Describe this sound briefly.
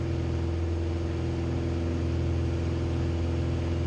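Piston engine and propeller of a Vans RV light aircraft heard from inside the cockpit, running at takeoff power through the takeoff roll and climb-out.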